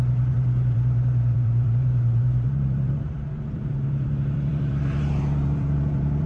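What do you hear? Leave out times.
The straight-piped 3.7-litre V6 of a 2011 Infiniti M37x, with catless downpipes and the muffler and resonator deleted, heard from inside the cabin while driving. It holds a steady drone at cruise.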